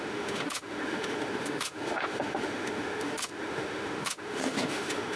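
Soft, sharp clicks and taps of small wooden pieces being handled and pressed together on a small plywood box, about a dozen in all, some in quick little clusters.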